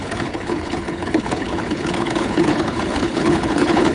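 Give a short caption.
Steady rain falling on a van's roof, heard from inside, with many individual drops pattering irregularly over a continuous hiss.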